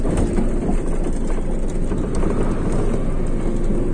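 Steady low rumble of a heavy truck's diesel engine running close by.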